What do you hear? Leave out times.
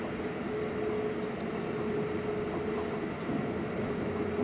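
Keikyu 600 series electric commuter train running through a tunnel, heard from inside the passenger car: a steady rumble of wheels and running gear with a constant hum.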